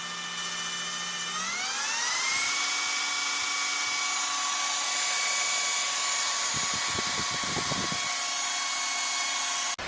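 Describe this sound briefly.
Electric drill spinning a homemade generator made from a fan motor, under the load of a 55-watt lamp: a steady whine with many tones.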